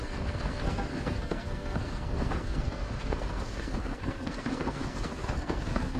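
Mountain bike riding down a muddy, leaf-covered trail, heard close up from the rider's camera: a steady rush of tyre and wind noise with frequent clatter and knocks from the bike over the rough ground.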